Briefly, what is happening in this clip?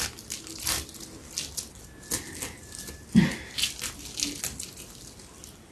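Small Chihuahua puppies moving about, making faint scattered crinkling and clicking.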